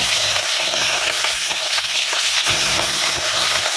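Fish heads frying in hot mustard oil in a kadai: a steady sizzle and crackle, with a couple of short knocks in the second half.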